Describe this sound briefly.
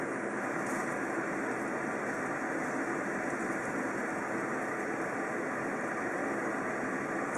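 Steady, even rushing noise from the stove while rice cakes and greens stir-fry in a wok, with a few faint scrapes of a wooden spatula.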